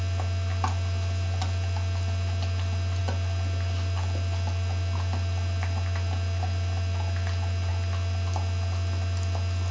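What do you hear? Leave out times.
A dog gnawing a veal brisket bone.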